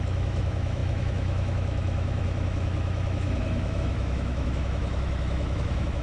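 UTB U445 DT tractor's four-cylinder diesel engine running under way, heard from inside its cab as a loud, steady low drone. Its deep note shifts lower about halfway through.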